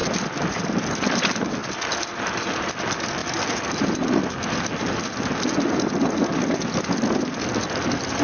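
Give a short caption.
Two Siberian huskies running beside a bicycle: the metal rings and clips of their harnesses and leash lines jingling and rattling, with their paws pattering.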